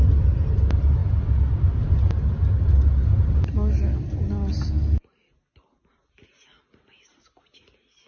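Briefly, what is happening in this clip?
Steady low rumble of a moving coach bus heard from inside the cabin.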